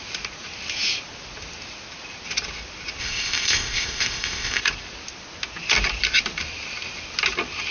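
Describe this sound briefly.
Plastic interior door trim of a Ford F-150 being handled and worked loose by hand: scattered sharp clicks and knocks with plastic rubbing and scraping in between.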